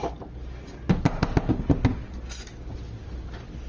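Plastic soap loaf mould knocked against a glass cooktop: a couple of clicks, then about six sharp knocks in quick succession within a second, followed by a brief scrape.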